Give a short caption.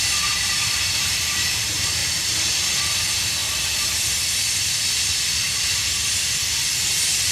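Freight train tank cars rolling past on steel rails.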